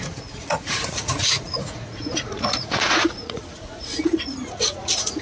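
Aviary birds calling: many short, high chirps from small finches, a few short low calls, and a couple of sharp clicks with several brief noisy bursts in between.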